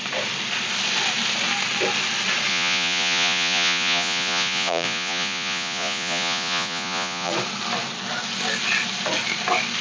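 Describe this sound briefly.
Washed raw rice sizzling in hot rendered pork fat in a nonstick frying pan as it is sautéed, while a wooden spoon stirs it, scraping and knocking against the pan.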